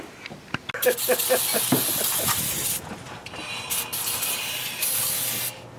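Aerosol brake cleaner sprayed onto a truck's new brake rotor and caliper in two long hissing blasts, the second beginning about a second after the first stops.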